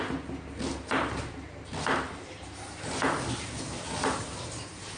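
Kitchen knife chopping a red onion into small dice on a plastic cutting board, with about five sharp knife strikes spaced roughly a second apart.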